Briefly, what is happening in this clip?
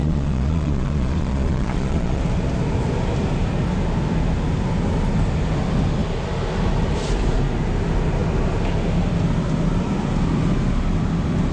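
Steady engine and road noise of a vehicle driving across soft sand on deflated tyres, heard from inside the cabin.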